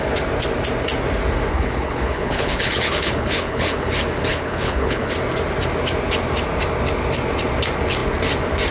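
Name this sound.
nail buffer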